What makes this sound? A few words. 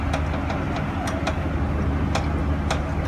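engine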